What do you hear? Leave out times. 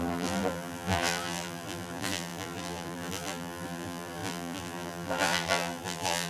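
Plastic bag of popping corn being worked open by hand.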